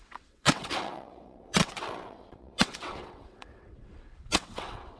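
Shotguns fired by two duck hunters at incoming ducks: four loud shots, the first three about a second apart and the last about two seconds later.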